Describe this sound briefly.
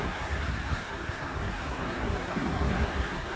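Ocean waves washing on the shore, with wind buffeting the microphone in a low, gusty rumble.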